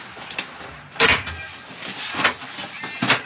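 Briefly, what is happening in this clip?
Sponge scrubbing a sneaker with shoe cleaner, a steady rubbing.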